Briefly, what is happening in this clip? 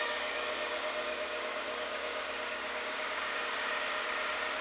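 Fiatagri 82-94 DT tractor's diesel engine running steadily while driving a PTO-mounted Caprari irrigation pump.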